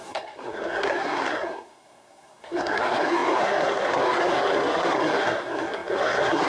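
Domestic electric sewing machine stitching a seam in cotton knit fabric, in two runs: a short run of about a second, a brief stop, then a longer run of about four seconds. The motor speeds up and slows down audibly at each start and stop. A sharp click comes just before the first run.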